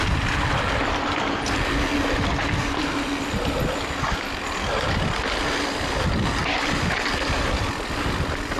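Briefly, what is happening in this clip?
Wind buffeting the microphone of a camera on a moving mountain bike, with the tyres rolling over a dirt trail and many short clicks and rattles from the bike over bumps.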